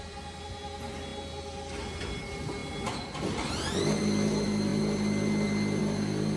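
Unfired brick-press machinery running with a steady industrial hum. About three and a half seconds in, a motor spins up with a rising whine and settles into a louder steady hum with several tones from the brick-pressing machine.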